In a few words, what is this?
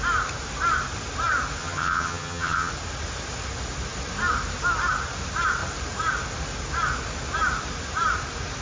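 crow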